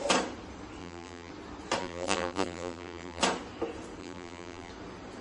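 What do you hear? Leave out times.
A slotted spatula scraping cooked greens out of a frying pan and knocking against the pan and a metal bowl: about a dozen short, irregular knocks and scrapes, some in quick clusters.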